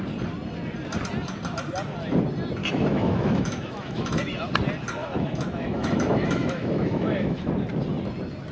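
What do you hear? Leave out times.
Unintelligible voices of softball players and onlookers talking and calling out.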